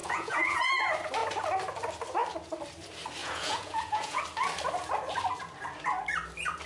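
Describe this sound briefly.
A litter of three-week-old beagle puppies whining and yelping, many short high calls overlapping one another.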